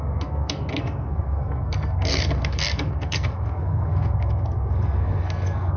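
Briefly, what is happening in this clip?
Ratchet with a T27 Torx bit clicking in short runs as the carburetor mounting bolts are loosened, over a steady low hum.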